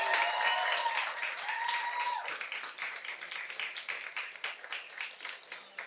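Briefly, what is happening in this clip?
Audience applauding in a small meeting room.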